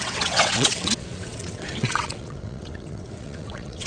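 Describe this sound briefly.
Water dripping and splashing in short irregular bursts as a wet gill net is hauled over the side into a small boat.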